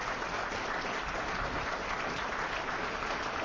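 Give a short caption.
Audience applauding, steady and full for most of the stretch.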